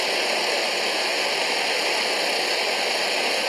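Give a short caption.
Vintage brass Max Sievert blowtorch soldering iron burning steadily: its burner makes a constant rushing noise with a faint whistle over it, heating the copper soldering bit as it is test-fired after restoration.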